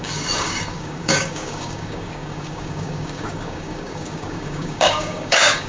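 A metal spoon stirring thick vegetable gravy in a steel kadhai: a soft scrape, a clink about a second in, then two louder metallic clanks of the spoon against the pan near the end. A steady low hum runs underneath.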